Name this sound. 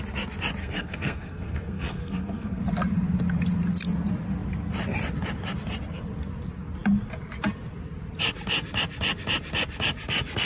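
panting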